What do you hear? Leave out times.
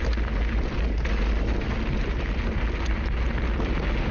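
Wind buffeting the action camera's microphone as a bike rolls down a rocky trail, over the steady crunch and rattle of its knobby tyres on loose gravel.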